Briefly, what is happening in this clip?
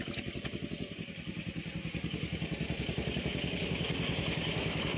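A small engine running with an even, rapid pulse, growing steadily louder.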